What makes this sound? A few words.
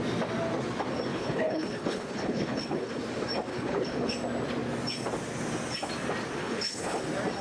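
steam train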